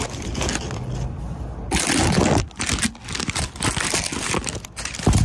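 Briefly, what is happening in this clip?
Paper sandwich wrapper crinkling and rustling in irregular bursts as it is unwrapped.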